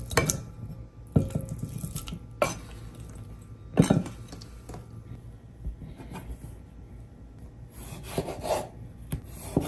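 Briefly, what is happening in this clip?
Food preparation in a kitchen.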